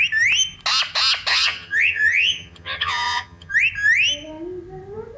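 Caged ring-necked parakeet giving a rapid run of loud, shrill calls, many rising sharply in pitch, with a few harsh rasping screeches in the middle. A softer, lower rising tone follows near the end.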